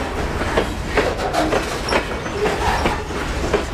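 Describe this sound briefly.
Freight train of covered hopper cars rolling past close by, its steel wheels clacking over the rail joints in a steady repeating rhythm over a low rumble.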